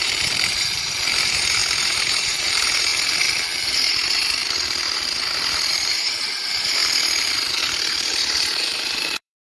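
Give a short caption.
Cordless angle grinder with a cutting disc cutting into a clay drain pipe.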